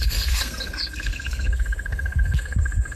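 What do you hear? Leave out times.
Outdoor ambience of insects and birds.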